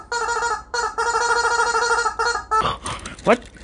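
Rubber chicken squeeze toy squawking: three squawks on one steady, reedy note, the last held for nearly two seconds before it stops.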